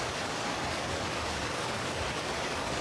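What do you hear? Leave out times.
Steady rush of flowing, falling water, with a few brief faint voices in the distance.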